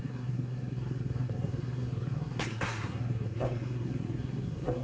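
Diesel engine of a Sumitomo SH210 long-reach excavator running steadily with a low, even hum. A short hiss comes about halfway through, followed by a few sharp knocks.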